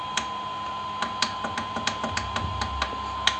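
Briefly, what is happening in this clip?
Tactile push buttons on an Anet A8 3D printer's LCD keypad pressed again and again, giving irregular sharp clicks, while the buttons are faulty and mostly fail to respond. A steady faint tone runs underneath.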